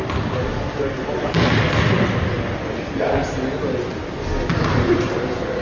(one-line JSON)
{"title": "ARC basketball court, Queens University - ARC Basketball Court", "date": "2018-03-20 14:55:00", "description": "Please refer to the audio file for names of the location and the recordist. This soundscape recording is part of a project by members of Geography 101 at Queen’s University.", "latitude": "44.23", "longitude": "-76.49", "altitude": "92", "timezone": "America/Toronto"}